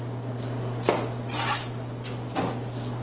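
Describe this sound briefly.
Kitchen knife cutting through a Spanish onion and knocking on the cutting board: about five separate sharp knocks.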